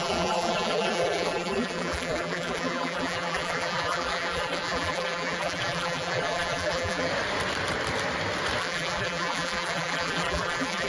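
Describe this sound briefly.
Lionel model train running on its track.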